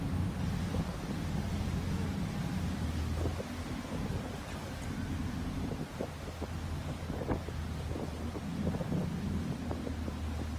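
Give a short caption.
Boat running on open water: a steady low engine drone under the rush of its churning wake, with wind buffeting the microphone.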